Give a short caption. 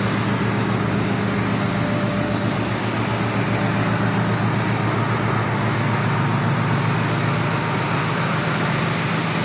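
A ship's machinery running with a steady low drone under a constant broad noise, unchanged throughout.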